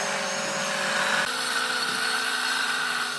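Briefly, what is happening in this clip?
Large handheld circular saw running under load as it rips lengthwise through a thick hardwood slab, a steady motor whine over the hiss of the blade cutting.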